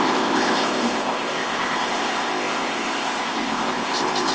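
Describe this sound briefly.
Crawler bulldozer's diesel engine running steadily.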